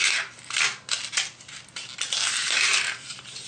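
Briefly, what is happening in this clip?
A utility knife blade slicing through thermocol (polystyrene foam) plates, in short runs of cutting strokes with brief pauses between. A faint steady low hum runs underneath.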